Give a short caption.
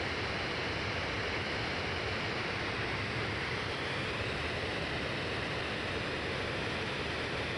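Water pouring over a low river dam's spillway: a steady, unbroken rush of whitewater.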